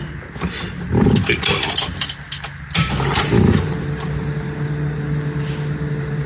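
Ignition key being cycled, with the key ring jangling in two bursts about a half and two and a half seconds in, over a steady low hum from the electric fuel pump running to prime the new fuel lines. A steady higher whine joins about three and a half seconds in.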